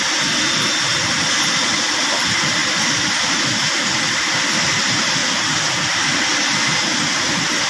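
Fast-flowing river rushing over rocks, a steady unbroken noise.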